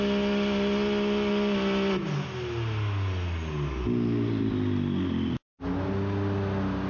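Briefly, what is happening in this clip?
A Can-Am X3 Turbo RR's turbocharged three-cylinder Rotax engine, with a cat-delete exhaust, running under load on a chassis dyno.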